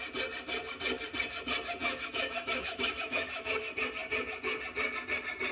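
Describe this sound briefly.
Hardwood being cut with hand saws.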